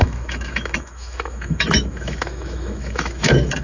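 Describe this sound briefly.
Metal tubes of a soft-top folding frame clinking and knocking as they are handled and fitted together.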